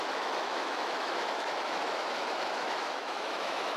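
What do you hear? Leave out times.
A wide river's current running steadily: an even, full rush of flowing water.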